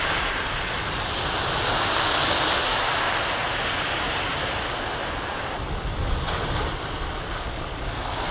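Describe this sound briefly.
Heavy ocean surf crashing and surging against rock ledges, a continuous rushing wash with a deep rumble that swells and eases as the waves hit, and wind buffeting the microphone.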